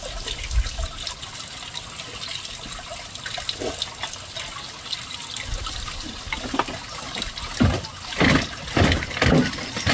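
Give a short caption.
Water trickling.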